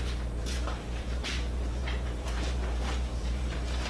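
Scattered light rustles and small knocks of items being handled, one a little louder about one and a half seconds in, over a steady low hum.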